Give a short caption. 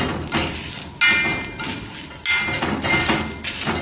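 Steel spoon stirring and scraping dry-roasting coriander seeds, dried red chillies, grated coconut and shallots in a cast-iron pan.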